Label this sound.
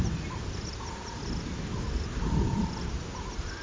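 wind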